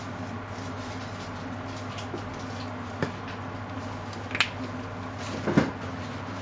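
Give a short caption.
Carbonara cream sauce simmering in a frying pan on a gas stove, with irregular soft pops and sputters over a steady low hum.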